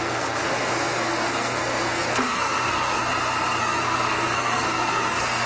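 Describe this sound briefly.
Large industrial thermoforming machine running through its cycle: a steady mechanical hum and hiss.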